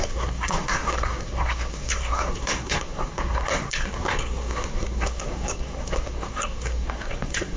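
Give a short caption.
Close-miked chewing and biting of spicy steamed scallop meat: wet mouth sounds with many small, sharp clicks.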